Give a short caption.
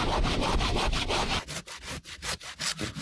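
Hand saw cutting through wood in fast, even back-and-forth strokes.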